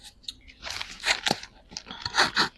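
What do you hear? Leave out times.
Irregular rustling and crinkling right at a handheld clip-on microphone with a furry windscreen.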